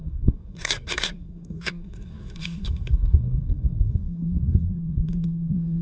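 Camera shutter firing: two sharp clicks close together about a second in and a shorter click just after, followed by low rustling and handling noise.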